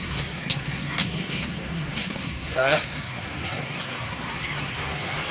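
Street traffic noise with a vehicle engine running steadily nearby, a few small clicks, and a short exclamation about halfway through.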